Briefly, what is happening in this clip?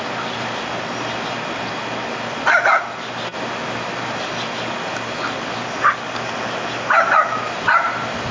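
Small Pomeranian-type dog barking and yipping in play.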